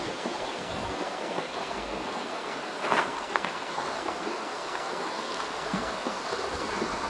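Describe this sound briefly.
Shallow, rocky pocket-water stream running over stones.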